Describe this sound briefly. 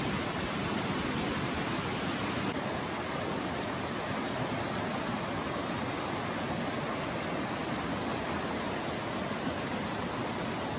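Mountain stream rushing over rocks in small rapids, a steady even rush of water.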